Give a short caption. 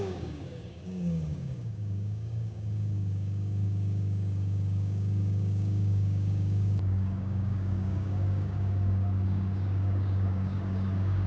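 Lamborghini Murciélago LP640's V12 engine.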